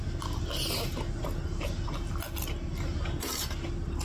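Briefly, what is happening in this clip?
Metal spoon clinking and scraping against an enamel plate as noodles are scooped up, in short irregular clicks.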